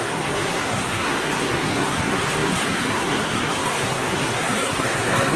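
Steady rain falling on wet paving.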